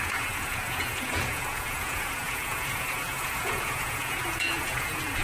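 Stew being spooned from a frying pan into a ceramic tagine dish: a few light knocks of the spoon against pan and dish, the sharpest about four seconds in, over a steady low hiss of the simmering stew.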